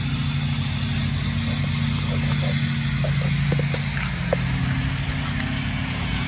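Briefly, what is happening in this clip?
A steady, low mechanical hum like an engine running at idle, with a few faint clicks.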